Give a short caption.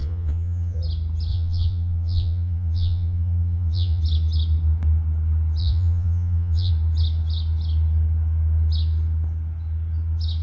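Small songbirds chirping.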